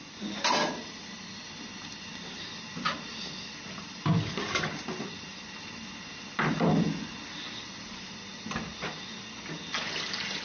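Dishes and metal kitchenware being handled and set down, a string of separate clinks and knocks, the loudest about half a second in and about six and a half seconds in, with water sloshing in a washing bowl.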